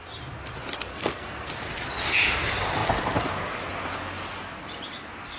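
Outdoor garden ambience: a steady background hiss with a few faint, high small-bird chirps, and a louder rush of noise swelling briefly about two and a half seconds in.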